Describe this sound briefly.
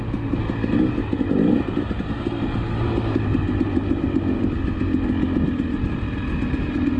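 A 2021 KTM 300 XC-W's single-cylinder two-stroke engine being ridden, its pitch rising and falling again and again as the throttle opens and closes.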